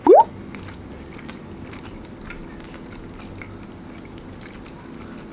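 A short, loud tone sliding quickly upward in pitch about half a second in, then quiet chewing with small clicks of metal spoons against paper takeout boxes.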